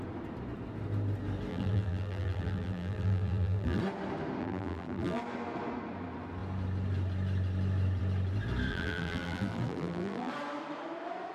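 C8 Corvette's V8 exhaust under acceleration, revving up, with two sharp cracks about a second and a half apart. The revs climb steeply again later on, then the sound fades out at the end.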